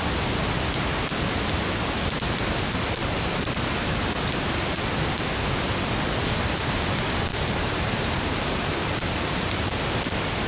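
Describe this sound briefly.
Wood campfire crackling.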